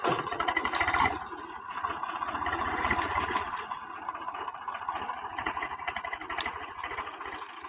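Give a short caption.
Swaraj 744 tractor's three-cylinder diesel engine working under load while pulling a two-bottom mouldboard plough.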